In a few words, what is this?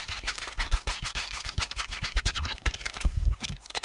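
playing cards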